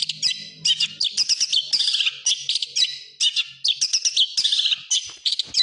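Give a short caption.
Long-tailed shrike singing at full pace.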